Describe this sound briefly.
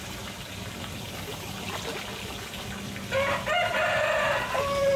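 Rooster crowing: three full crows spread through the stretch, each ending in a falling note.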